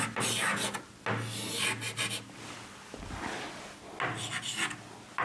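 Chalk writing on a blackboard: a run of quick scratchy strokes, a pause of about a second and a half, then a few more strokes near the end.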